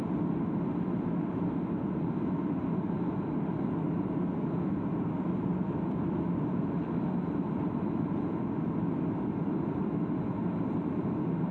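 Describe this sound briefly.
Steady roar of jet engines and rushing air inside an airliner cabin during the climb after takeoff, deep and even throughout.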